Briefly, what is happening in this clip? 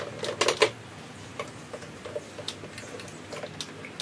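Irregular clicks, taps and clatter of hands and tools working on the plastic engine-bay cowl pieces and their screws, with a few louder knocks, over a faint steady hum.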